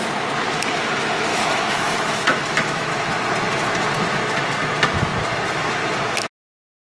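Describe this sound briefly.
Hooded hair dryer's blower running steadily while a wig-cap bald cap sets under it, with a few faint clicks.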